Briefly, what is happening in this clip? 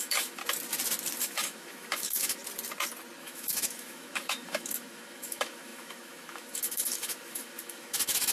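Irregular sharp clicks and rattles of spray-paint work, from spray cans and a crumpled plastic bag being handled, over a steady low hum.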